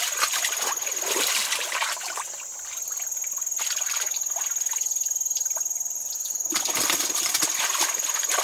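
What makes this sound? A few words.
water splashing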